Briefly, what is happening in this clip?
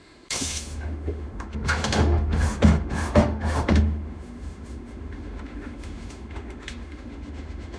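Soapy hands being rubbed and washed at a bathroom sink, with a run of sharp wet clicks and rustles over a steady low hum.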